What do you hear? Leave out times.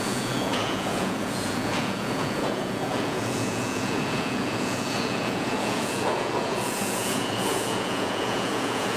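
New York City Subway train running along the platform, a loud steady rumble with high wheel squeal.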